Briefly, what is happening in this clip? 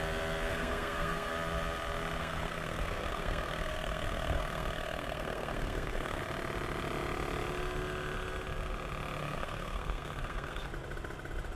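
Motorcycle engine running while riding, its note drifting up and down a little with speed.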